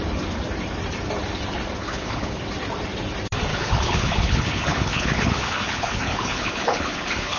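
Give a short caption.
Steady running water.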